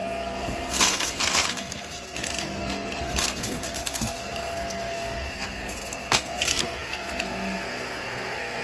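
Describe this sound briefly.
Vacuum cleaner running over carpet with its brushroll mostly off, with a steady whine and hum. Frequent sharp clicks and rattles from grit and debris being sucked up through it.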